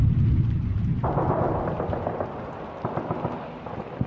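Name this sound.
rumble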